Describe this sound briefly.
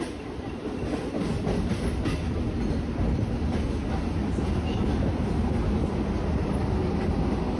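Mumbai suburban local train (an electric multiple unit) running along the track, heard from the open doorway of a coach.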